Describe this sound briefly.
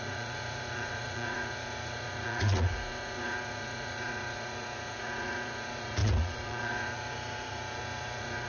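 Freshly rebuilt Spectra Newport 400 watermaker running: the feed pump's steady motor hum.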